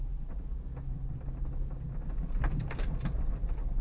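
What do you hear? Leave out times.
Hyundai Terracan's 3.5 V6 engine running at low speed, heard from inside the cabin as a deep, steady rumble.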